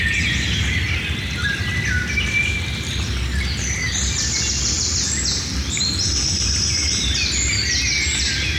Wild Meadow Summer-Dörflis Nature Park Haßberge Germany - Wild Meadow Summer
You can hear the wonderful sound of a wild meadow typical for this area. This place is full of life you can hear different insects and beetles, in a little further distance you can recognize the singing of different species of birds
Setup:
EarSight mic's stereo pair from Immersive Soundscapes
Bayern, Deutschland, July 2022